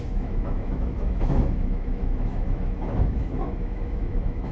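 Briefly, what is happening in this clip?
KiHa 37 diesel railcar's DMF14HZ diesel engine droning steadily while the car runs along the line, heard from inside the front of the car. Scattered clicks from the wheels run over it.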